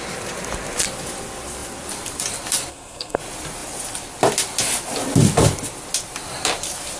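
Cardboard box being handled and shifted on the floor: scattered light clicks and knocks, then two heavy thumps close together about five and a half seconds in.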